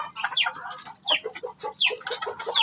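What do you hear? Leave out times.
Backyard chickens clucking and peeping as they crowd in to peck feed from a hand.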